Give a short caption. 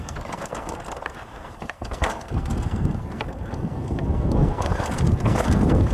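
Downhill mountain bike descending a rocky dirt trail: tyres, chain and frame rattling and knocking over stones and across a wooden plank bridge, with a low rumble.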